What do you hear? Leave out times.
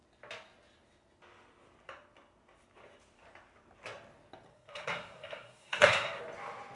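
Tin snips clipping a length of thin black steel wainscot trim, with the sheet metal clanking and scraping as it is handled.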